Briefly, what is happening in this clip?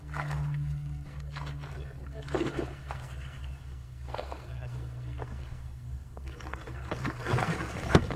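A small hooked redfish splashing at the water's surface as it is brought alongside a kayak and scooped into a landing net.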